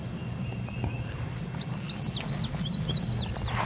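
A songbird faintly singing a rapid run of short, high, falling chirps through the middle of otherwise near-silent open-air background, followed by a brief rustle near the end.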